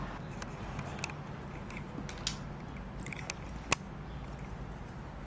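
A scatter of small, sharp clicks and taps from handling a leather cowboy boot and its spur and strap while conditioner is worked in with an applicator. The sharpest click comes about three and a half seconds in, over a steady low hum.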